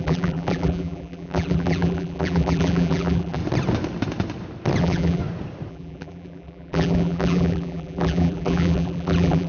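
Daylight fireworks: aerial shells bursting overhead in rapid clusters of sharp bangs, each followed by a rolling echo. The bursts thin out and the rumble fades over the last couple of seconds.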